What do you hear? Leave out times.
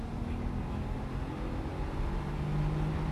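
Turbocharged BMW M50 straight-six heard from inside the E30's cabin, pulling hard under load on a road-tuning run.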